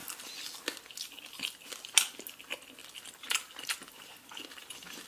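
Close-up chewing and mouth sounds of people eating by hand, with irregular small clicks several times a second.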